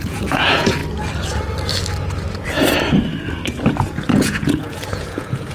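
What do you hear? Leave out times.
Two people chewing bhature and curry close to the microphone, with irregular spoon clinks and scrapes against steel bowls and plates.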